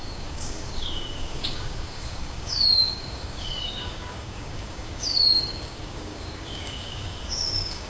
spring bird songs and natural park noise recorded just outside of Philadelphia, PA, USA, in May 2020.